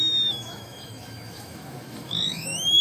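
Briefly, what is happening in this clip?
Buzzer of a home-made BC547 transistor fire alarm sounding as a match flame heats its sensor. A faint high tone fades and slides down in pitch.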